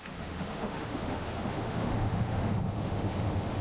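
Steady rain with a low rumble of thunder that swells about two seconds in; the sound fades in at the very start.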